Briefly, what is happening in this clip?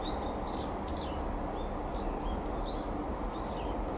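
A small bird chirping.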